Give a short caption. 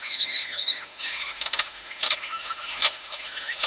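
Clicks and knocks of parts being handled at a workbench.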